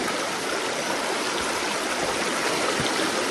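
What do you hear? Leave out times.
Fast-flowing trout stream rushing over rocks and rapids.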